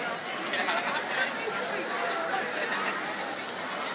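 A marching crowd of protesters chattering, many voices talking over one another at once.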